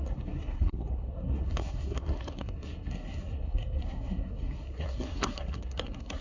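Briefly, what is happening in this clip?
Sedan driving slowly along a narrow rutted track, heard from inside the cabin.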